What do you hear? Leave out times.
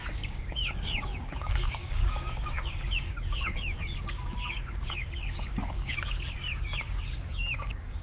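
A flock of young chickens clucking and cheeping.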